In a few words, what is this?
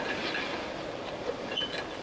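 scriber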